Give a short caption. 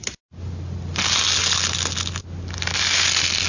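Slime being squeezed by hand. A thick slime gives a dense crackle of many small pops and clicks.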